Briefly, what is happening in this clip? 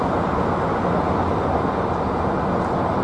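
Diesel-hauled commuter train pulling away at low speed, a steady low rumble of engine and rolling wheels.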